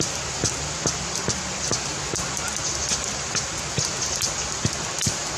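Open wood fire burning hard under a clay pot, crackling with sharp pops about two a second over a steady hiss of flame.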